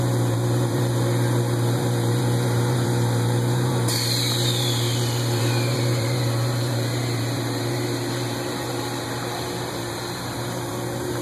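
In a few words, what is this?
machinery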